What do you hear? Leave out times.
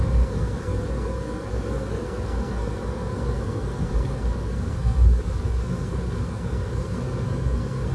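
Renault Clio RS 200's 1.6-litre turbocharged four-cylinder engine and tyre noise heard inside the cabin at track speed: a continuous low rumble.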